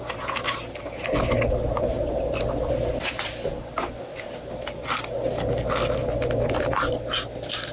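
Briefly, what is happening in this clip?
Light handling sounds of small plastic containers.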